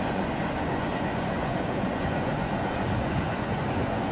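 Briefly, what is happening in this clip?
Double-stack container well cars of a CSX intermodal freight train rolling past, the steel wheels on the rails making a steady, continuous noise with no break.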